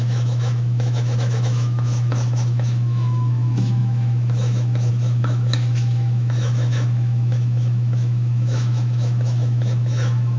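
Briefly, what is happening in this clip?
Pencil sketching on drawing paper: short strokes come in irregular runs, over a steady low hum.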